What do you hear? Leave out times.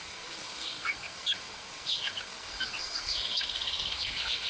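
Nine-week-old crested chickens peeping softly: many short high chirps.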